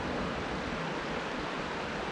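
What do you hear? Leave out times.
Rapids of the Vantaa River rushing in a steady, even stream of noise.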